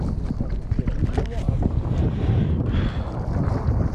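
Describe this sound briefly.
Wind buffeting the microphone over choppy sea, with water slapping and splashing around a water skier waiting in the water with ski tips up.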